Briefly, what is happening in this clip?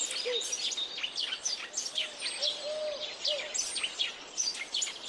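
Chorus of small songbirds chirping and twittering busily.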